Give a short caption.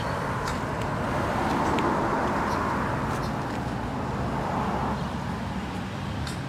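Outdoor background of steady traffic noise that swells and fades as vehicles pass, with birds chirping briefly now and then.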